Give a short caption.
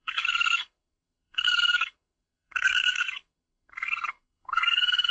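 Asian palm civet (musang pandan) calls played as a hunting lure.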